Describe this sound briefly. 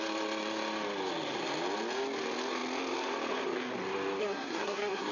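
Engines of demolition derby minivans and SUVs revving hard, a steady high-rpm note.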